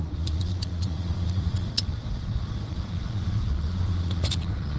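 Light metallic clicks and taps of an Allen key against the brass valve of a nitrogen charging kit on a hydraulic breaker, heard while the gas charge pressure is being set. There is one sharper click about one and a half seconds in and a quick little cluster near the end, over a steady low rumble.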